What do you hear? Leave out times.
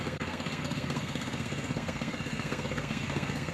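Mini bike's small gas engine running steadily at low speed, with an even, rapid firing pulse.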